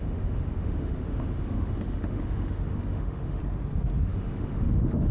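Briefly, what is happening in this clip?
Outdoor street ambience.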